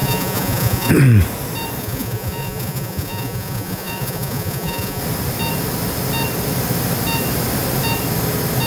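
Operating-room patient monitor beeping in a steady rhythm of about three beeps every two seconds, the pulse tone following the patient's heartbeat, over a steady equipment hum. About a second in, a brief voice sound falls in pitch.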